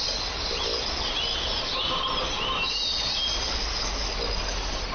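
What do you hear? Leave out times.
Glass grinder's wet diamond bit grinding the edge of a piece of stained glass: a scratchy, squealing grinding noise that comes and goes as the glass is pressed to the bit.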